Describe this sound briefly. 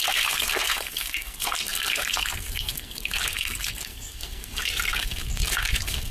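Hands washing chopped cured pork ribs in a basin of hot water, the water sloshing and splashing in irregular strokes.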